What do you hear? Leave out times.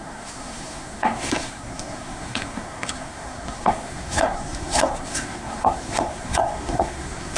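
A knife chopping pickled dongchimi radish on a wooden cutting board.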